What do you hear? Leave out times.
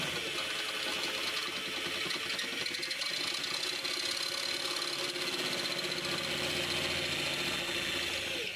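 Electric drill running a titanium-coated HSS step drill bit through sheet metal to enlarge a hole: a steady motor whine mixed with the scraping of the bit cutting the metal.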